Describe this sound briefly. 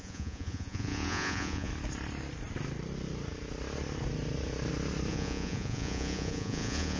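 Small vehicle engine running and revving, its pitch rising and falling, with some clatter.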